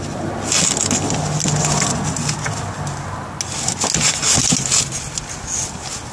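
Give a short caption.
Socket wrench and extension turning a spark plug in an engine's cylinder head: irregular metallic clicks and jingly clinks of the steel tools.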